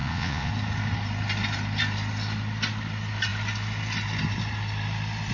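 Luzhong LZ504B 50 hp diesel tractor engine running steadily while it pulls a disc harrow through the field, with a few light clicks scattered over it.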